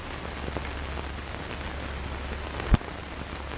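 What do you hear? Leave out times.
Steady hiss and crackle of an old film soundtrack over a low hum.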